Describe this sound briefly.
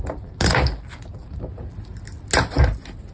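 Kitchen shears snipping through crab shell and legs.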